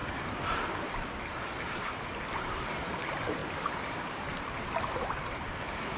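Steady rushing of moving water with scattered small splashes and clicks.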